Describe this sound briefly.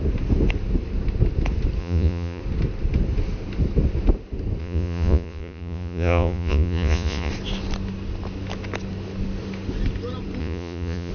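A wooden boat's engine running steadily.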